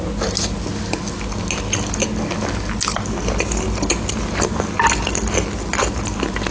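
Close-miked chewing of a soft boiled pelmeni dumpling: irregular wet mouth clicks and smacks.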